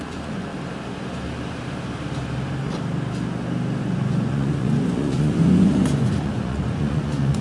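A low, steady mechanical rumble that grows louder between about four and six seconds in, with a few faint clicks.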